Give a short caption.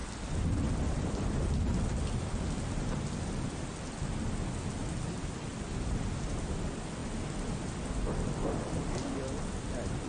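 Steady rain.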